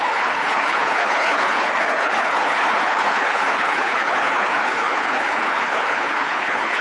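A large seated audience applauding, a steady round of clapping that holds at an even level throughout.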